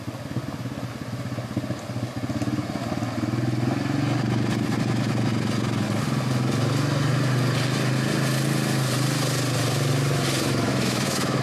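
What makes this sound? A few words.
ATV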